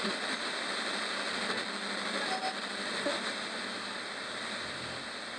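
Portable radio giving out steady static hiss as its tuning dial is turned slowly by hand between stations, a couple of brief snatches of sound breaking through the hiss about two and three seconds in.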